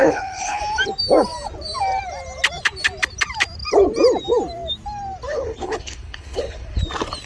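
Dogs whining and yipping in short, high, sliding cries, with a quick run of sharp clicks about two and a half seconds in.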